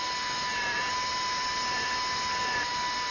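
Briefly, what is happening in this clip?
Dental implant surgical handpiece spinning a pilot drill into a plastic model jaw.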